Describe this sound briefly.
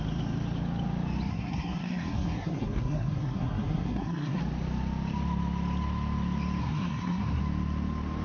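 Indoor hire go-kart's engine running under way, heard from on board.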